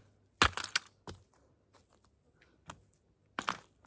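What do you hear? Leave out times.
A toy Grave Digger monster truck being crushed: a long run of sharp cracks and crunches as it breaks apart.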